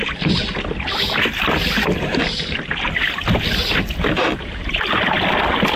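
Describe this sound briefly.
Small waves slapping and splashing irregularly against a kayak's hull.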